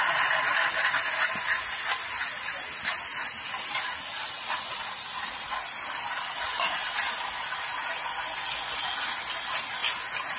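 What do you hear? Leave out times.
Model train running on plastic track.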